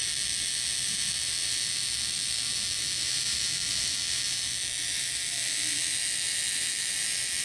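Stingray X2 rotary tattoo machine running at 8.5 volts with its gib screw locked fully down (no give), its hardest-hitting setting: a steady buzz with a low hum underneath.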